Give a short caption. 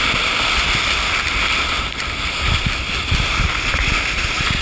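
Steady scraping hiss of a rider sliding down a packed-snow slope.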